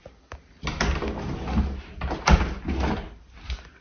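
A hinged door being pushed shut and fumbled with at its metal hasp latch: a series of knocks, clicks and rattles, the loudest knock about two and a half seconds in.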